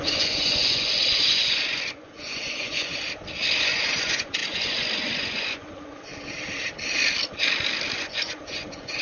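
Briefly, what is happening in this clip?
Electric wood lathe running with a steady hum while the spinning wooden vase blank is worked by hand, giving a continuous rasping scrape with many sharp ticks.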